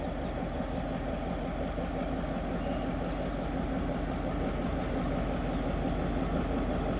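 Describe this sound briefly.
EMD GP7 diesel-electric locomotive with its 16-cylinder two-stroke EMD 567 engine, running as it hauls a passenger train slowly toward the listener, growing gradually louder.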